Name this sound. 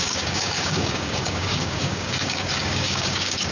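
paper cup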